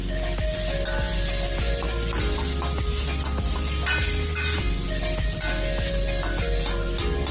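Fried rice with egg sizzling in oil in a wok while a metal spatula stirs and breaks it up, scraping and clicking against the pan many times.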